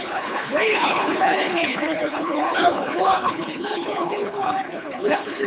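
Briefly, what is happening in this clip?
Many people talking and shouting over one another at once, an agitated jumble of voices with no single speaker standing out.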